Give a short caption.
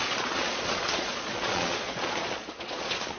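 Crinkling and rustling of an Airush Freewing Air V2 wing's nylon canopy and clear plastic windows as the deflated wing is lifted and gathered up by hand.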